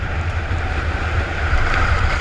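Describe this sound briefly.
Skis hissing over snow, with wind rumbling on a GoPro's microphone.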